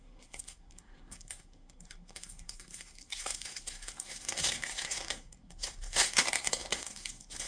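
Thin washi-paper sticker sheets crinkling and rustling as hands bend and pull them apart, with louder crackly spells in the second half.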